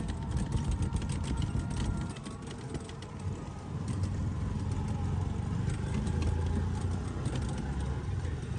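Three-wheeled rickshaw riding along a wet road: a steady rumble of the vehicle and its tyres on wet pavement, with frequent small clicks and rattles.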